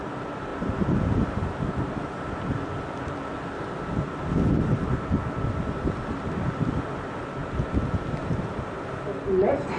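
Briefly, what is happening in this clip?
Wind gusting against the microphone on the open deck of a moving river cruise ship, over the ship's steady low engine hum.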